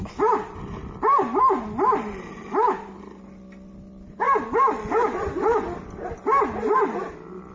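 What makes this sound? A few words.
dog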